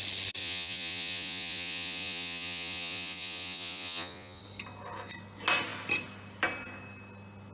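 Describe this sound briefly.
1.5 kW handheld laser welder running weld passes on sheet metal.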